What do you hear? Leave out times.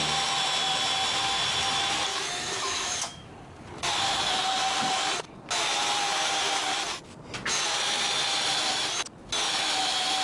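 Stanley and Porter-Cable 20-volt cordless drills boring holes into a wooden post. There are a few short bursts.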